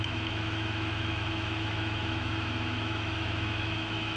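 Benchtop drill bit sharpener running with a steady hum while the drill, clamped in its chuck holder, is turned in the grinding port, with one light click just after the start.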